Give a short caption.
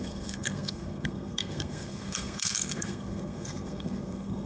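Small clicks, scrapes and taps of a screwdriver working the main jet out of a small-engine carburetor and of the small metal parts being handled and set down, over a faint steady hum.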